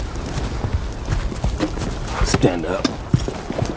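A horse's hooves clopping and shuffling on the ground in irregular knocks, the sharpest one a little past halfway. A brief voice-like sound follows soon after.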